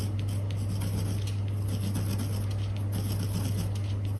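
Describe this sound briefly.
Graphite pencil scratching on canvas in quick short strokes that come in uneven bursts, over a steady low hum.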